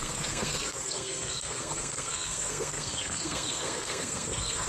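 A bird calling over and over in short notes that rise and fall, about one or two a second.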